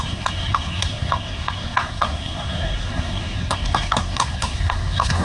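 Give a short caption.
Knife blades knocking sharply on a wooden chopping block as small fish are cut and cleaned by hand: irregular single strikes, sometimes in quick runs of several knocks.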